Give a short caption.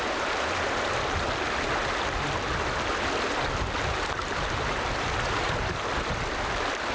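Shallow creek rushing and burbling over rocks, a steady water noise.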